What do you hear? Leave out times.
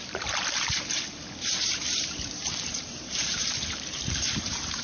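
Water trickling and splashing from a wet cast net as it is held up and handled, in irregular spurts.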